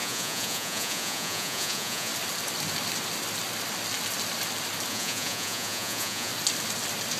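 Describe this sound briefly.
Steady rain: an even hiss with a few sharp ticks of drops landing close by.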